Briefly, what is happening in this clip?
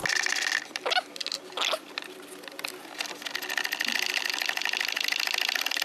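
Ratchet wrench clicking as it backs out the small T25 Torx screws holding a mass airflow sensor to its airbox. A few separate clicks come first.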